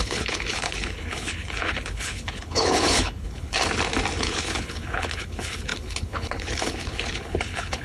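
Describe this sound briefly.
Hands rubbing, squeezing and crumbling loose gym chalk powder, with soft crunches and powdery rubbing that come in irregular strokes.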